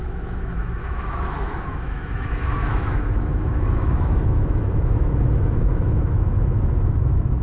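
Cabin noise inside a car driving on a busy road: a steady low rumble of engine and tyres, with a brief swell of higher hissing noise from about a half to two and a half seconds in.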